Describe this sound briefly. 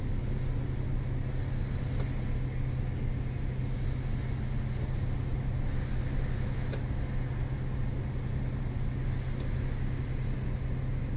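MAN TGS 18.400 truck's diesel engine running steadily with road noise, heard from inside the cab while driving.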